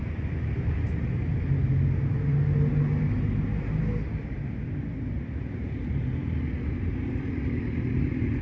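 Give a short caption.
City street traffic: engines of passing cars, jeepneys and motorcycles make a steady rumble.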